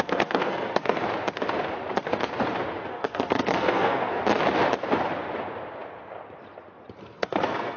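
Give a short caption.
Fireworks display: dense crackling and banging of bursting shells, coming in three loud waves that ease off in between.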